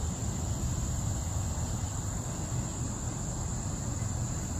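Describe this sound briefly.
A steady, high-pitched insect drone holding one pitch throughout, over a low rumble.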